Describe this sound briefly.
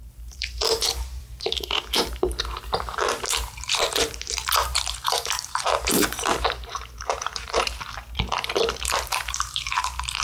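Close-miked crunching and chewing of a Buldak spicy stir-fried noodle wrap.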